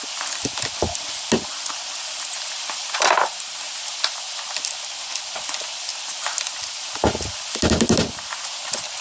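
Screwdriver working at the valve rocker assembly of a small single-cylinder engine's aluminium head: scattered light metal clicks and taps, with short scrapes about three seconds in and a quick cluster of them near the end, as the rocker parts are worked loose.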